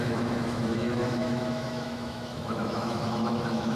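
A man's voice chanting in long, held phrases, with a short break a little over two seconds in.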